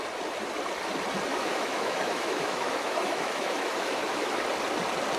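Shallow, rocky mountain creek running over stones and gravel: a steady rush of water through the riffles.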